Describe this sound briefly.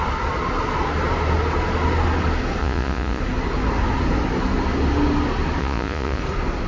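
Diesel engine of a Marcopolo Paradiso New G7 1600 LD coach running as the bus pulls away across the lot: a steady low drone.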